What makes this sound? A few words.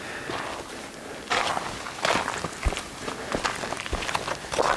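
footsteps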